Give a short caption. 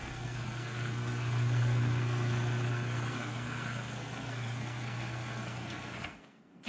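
Electric food processor motor running steadily while pureeing cooking liquid with carrots, onions and tomato into a sauce.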